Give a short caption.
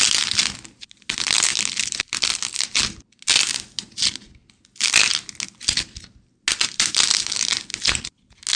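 Crackling and crunching of air-dried modelling clay being squeezed, broken and torn apart by hand, in a run of short bursts.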